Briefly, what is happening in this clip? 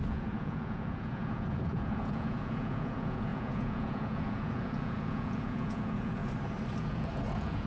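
Steady road and engine noise heard from inside a car's cabin at highway speed.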